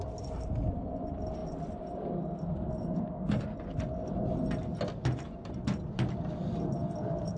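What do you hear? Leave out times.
Scattered metal clicks and clinks from a van's ladder-rack clamp and strap buckle being worked by hand, over a steady hum that slowly sinks in pitch.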